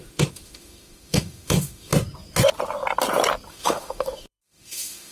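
Large knife chopping bamboo against a wooden board: about eight sharp strikes at uneven intervals, splitting it into thin strips.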